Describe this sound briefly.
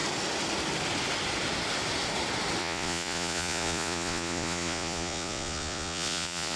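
Sea waves breaking close to shore and washing up over a sandy beach.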